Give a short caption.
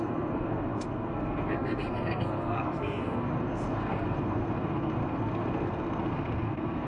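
Steady road and engine noise inside a moving Toyota Camry's cabin at highway speed, a constant rumble and hiss, with a woman's voice faintly over it.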